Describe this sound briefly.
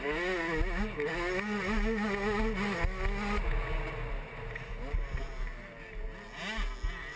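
Suzuki 85cc two-stroke motocross bike engine revving hard under the rider, its pitch rising and falling again and again as the throttle is opened and rolled off through gear changes.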